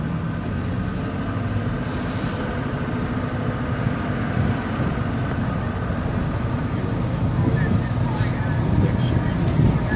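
Ambulance engine and road noise heard from the cab as it drives, a steady low rumble, with a short hiss about two seconds in.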